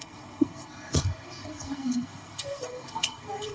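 Two sharp clicks about a second and a half apart, the second the louder, with a fainter knock between them, over a quiet room background.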